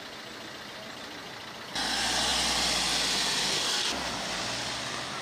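Ford van's engine running with tyre and road noise as it drives off close by, coming in suddenly about one and a half seconds in over a low background. The loud hiss falls away a couple of seconds later, leaving the low engine hum.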